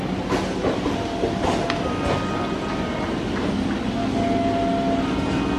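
Indian Railways WDM-3A diesel locomotive approaching at speed, its engine drone growing slightly louder, with a few sharp clicks of wheels over rail joints.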